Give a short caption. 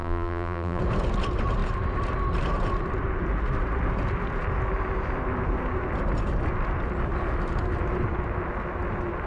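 Wind rushing over the microphone and tyre noise from a bicycle riding on pavement, with a steady whine that slowly drifts in pitch.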